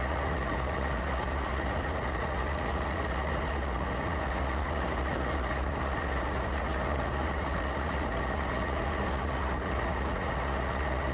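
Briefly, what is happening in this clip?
Onboard sound of a small winged dirt-track race car at racing speed: its engine running hard and steady, mixed with rushing wind and low rumble on the car-mounted camera's microphone.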